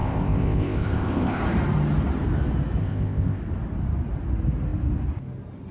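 Outdoor street traffic noise with a car passing, mixed with wind rumble on the microphone. It drops away abruptly about five and a half seconds in.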